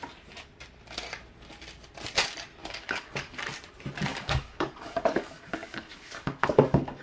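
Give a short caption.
Plastic bags of diamond painting drills crinkling and a cardboard kit box and paper sheets rustling as they are handled, with light knocks on the table.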